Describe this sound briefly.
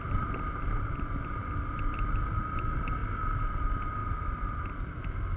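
BMW R1150GS Adventure's boxer-twin engine running while the bike rides a gravel track, with tyre and wind noise.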